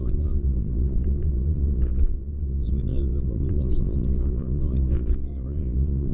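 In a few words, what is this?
car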